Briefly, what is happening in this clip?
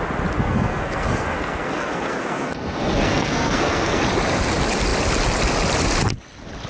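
Shallow river current rushing and splashing close to the microphone.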